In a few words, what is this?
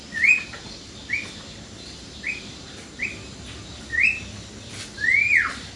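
myna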